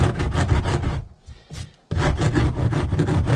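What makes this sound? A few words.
wood scraping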